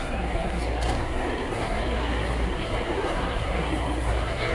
Shilin District, Taipei - Inside the MRT
Inside the MRT, from Shilin to Downtown, Sony PCM D50 + Soundman OKM II
台北市 (Taipei City), 中華民國, 1 July 2013, ~21:00